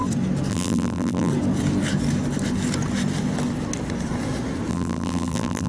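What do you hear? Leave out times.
Steady background hum of arcade prize machines, with a few faint clicks.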